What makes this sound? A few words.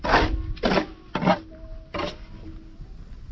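scraping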